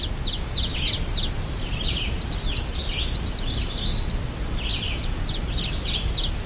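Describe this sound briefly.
Birds chirping and trilling continuously in many short calls over a steady low outdoor rumble.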